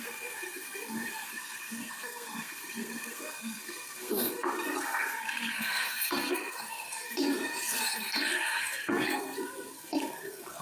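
Rabbit meat and chillies sizzling in a wok; about halfway through, a wooden spatula starts stirring and tossing it, knocking against the pan about six times.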